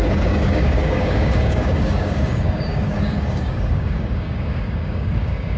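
The tail end of a freight train rolling past on jointed rail and fading away: a steady rumble of steel wheels on track that slowly gets quieter as the last boxcar recedes.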